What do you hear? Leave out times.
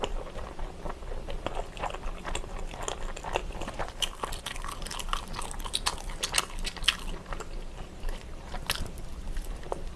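Close-miked chewing and biting of an octopus fish cake bar (fish cake with minced octopus and vegetables): soft, wet mouth sounds with many small irregular clicks and a few sharper ones.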